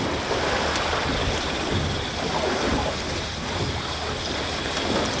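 Steady background on a fishing boat at sea: a low hum with wind and water noise, no single event standing out.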